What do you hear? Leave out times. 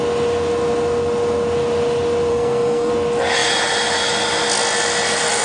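Wood lathe switched on, its motor running with a steady whine.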